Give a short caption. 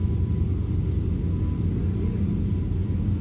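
Steady low rumble of an idling engine.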